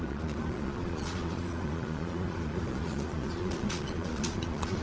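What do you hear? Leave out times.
Steady cabin noise of an Airbus A380 in flight: a constant rumble and hiss of engines and airflow. A few light clinks of cutlery and dishes on the meal tray sound now and then.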